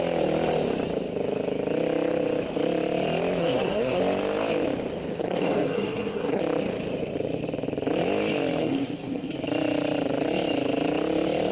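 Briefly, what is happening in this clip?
Dirt bike engine under hard riding over rough trail, its pitch rising and falling continuously as the throttle is worked on and off.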